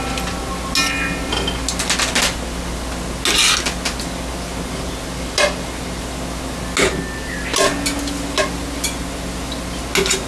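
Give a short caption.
Stainless steel tongs clinking and tapping against enamelware and a metal cooking pot, about a dozen scattered sharp clinks, a few of which ring briefly.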